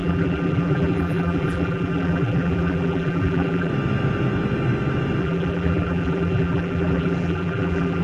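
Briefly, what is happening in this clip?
Airliner engines idling, heard from inside the cabin: a steady drone with several steady whining tones over a low rumble.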